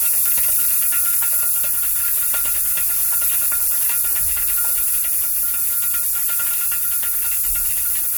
Geary St, RM, San Francisco, CA, USA - Room heater
Small dorm room with a heat radiator by the window, it also has a steam valve to release steam. Does this 3 times a day.
27 September